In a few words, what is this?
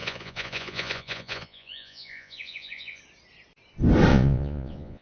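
bird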